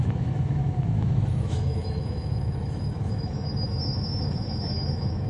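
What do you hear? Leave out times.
Inside a 2011 NABI 40-SFW transit bus, its Cummins ISL9 diesel engine running with a steady low drone.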